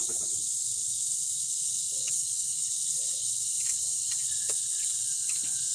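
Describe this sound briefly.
Steady high-pitched insect buzz, with scattered clicks and knocks from hands and tools working on a motorcycle's front fork and fairing.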